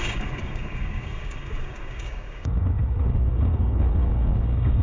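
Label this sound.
car horn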